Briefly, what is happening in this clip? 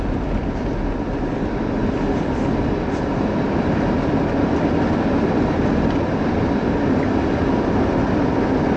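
Mitsubishi Pajero Sport driving on a snow-covered road, heard from inside the cabin: a steady mix of engine and tyre noise.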